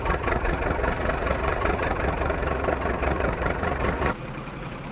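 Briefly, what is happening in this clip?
A truck engine running steadily at idle with a rapid, even knock.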